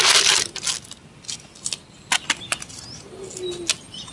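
Kitchen knife cutting spring onions held in the hand: a brief rustle near the start, then scattered crisp snaps and clicks as the blade cuts through the stalks.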